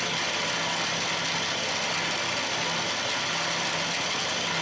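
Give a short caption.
Milling machine spindle running flat out at 1600 rpm with a 12 mm high-helix solid carbide end mill, face-milling the valve seat face of a model engine's cylinder. It is a steady, unchanging machining sound.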